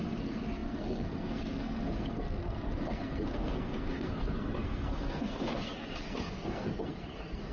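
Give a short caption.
Wind on the microphone and choppy water lapping against a small boat's hull, a steady rush with scattered light knocks.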